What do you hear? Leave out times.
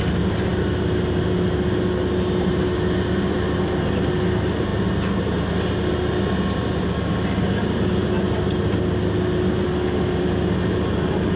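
Marine engine running steadily: a constant low drone with a steady hum that holds the same pitch and level throughout.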